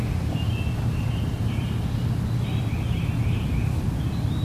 Glendale Cemetery North
Recorded on Mother's Day, Sunday, May 14, 2017 at 1:50pm. It was windy, and the sound was edited lightly to remove exceptionally loud wind noise. The sound was recorded using a Zoom Q3HD Handy Video Recorder and Flip mini tripod that was set on the ground. I sat under trees in order to try to capture the rustling of leaves, which can be heard toward the end of the recording.